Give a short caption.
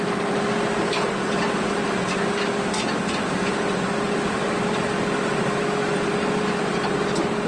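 Engine of a vehicle under way, running steadily with an even droning pitch, with a few sharp clicks and knocks from the load bed over it.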